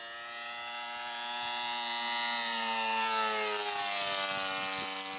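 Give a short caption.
Saito 82 Golden Knight four-stroke glow engine of a flying model Super Decathlon running steadily, its note swelling and fading and sliding up and down in pitch as the plane passes and maneuvers overhead.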